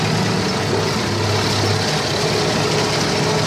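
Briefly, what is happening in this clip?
Massey Ferguson farm tractor's diesel engine running steadily as the tractor drives along a dirt track.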